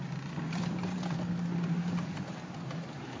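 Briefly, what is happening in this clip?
Off-road vehicle's engine running at low revs, heard from inside the cabin as it crawls over a rough, rutted track.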